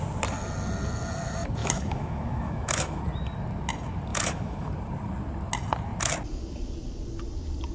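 Camera handling and lens noise: scattered sharp clicks and a brief buzzing motor whine about half a second in, over a steady low rumble.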